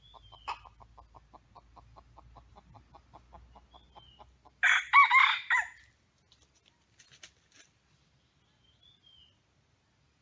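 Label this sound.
rooster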